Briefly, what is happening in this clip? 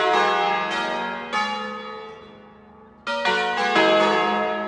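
A ring of five church bells in E (Mi3 calante), swinging in a full peal (distesa). The bells were cast by Felice Bizzozero in 1818, and the largest.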